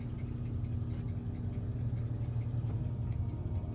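Ford Bronco engine idling with a steady low rumble, light irregular ticking over it.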